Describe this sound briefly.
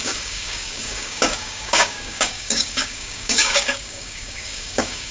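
Metal spatula stir-frying vegetables in a wok.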